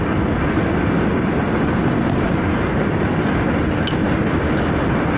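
Steady rumbling noise of wind buffeting the microphone, mixed with a long freight train of hopper cars rolling across a rail bridge in the distance.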